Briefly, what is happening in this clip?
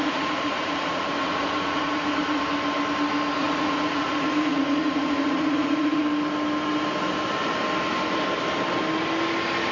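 Boeing 777-200's jet engines running at low thrust with a steady whine over a rush of air.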